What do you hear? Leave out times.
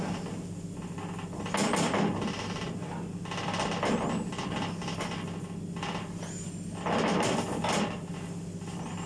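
Intermittent rubbing and scraping as a thin sheet of dough is pressed and spread by hand in a non-stick frying pan on a gas stove's grate.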